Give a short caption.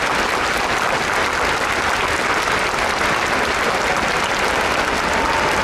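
Large audience applauding steadily, an even wash of clapping with no break.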